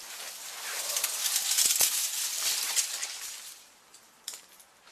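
Dense crackling, rustling noise that stops about four seconds in, leaving a faint, quiet stretch with a light tick or two.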